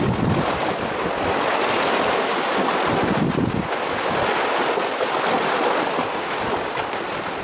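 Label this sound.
wind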